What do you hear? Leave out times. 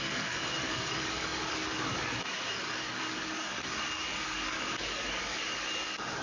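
Cordless Black+Decker stick vacuum running steadily as it picks up dust from the floor.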